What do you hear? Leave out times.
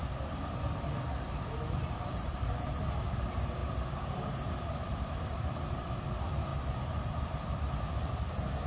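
Steady roar of a gas-fired glory hole as glass on a blowpipe is reheated in its opening, a deep, even rush that does not change.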